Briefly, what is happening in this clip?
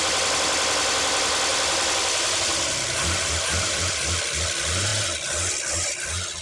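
Holden 202 straight-six engine with a newly fitted camshaft and lifters, running loud and fast on an engine stand.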